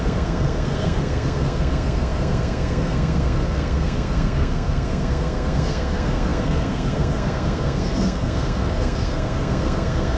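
MBTA Orange Line subway car running along a station platform as it pulls in: a steady low rumble of wheels and running gear with a constant mid-pitched hum.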